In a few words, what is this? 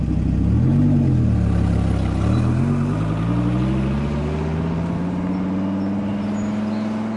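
car engine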